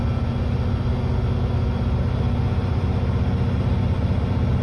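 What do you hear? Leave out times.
Mercedes-Benz Citaro C2 G hybrid articulated bus driving steadily at road speed, its diesel engine running under an even load, heard from inside the bus.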